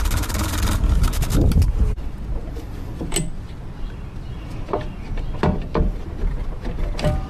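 Ratchet wrench clicking rapidly in two runs over the first two seconds as bolts are worked at a Honda GL1500's rear brake caliper, then a few separate metallic clicks and knocks as the parts are handled.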